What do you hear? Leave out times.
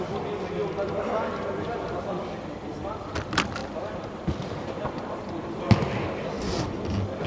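Indistinct voices of players talking at a distance in a large indoor sports hall, with a few sharp knocks.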